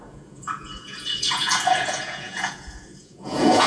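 Liquid poured from a silver pot into a porcelain cup: a faint trickling splash starting about a second in and lasting about two seconds. Near the end a much louder sound swells up, heard through a television's speaker.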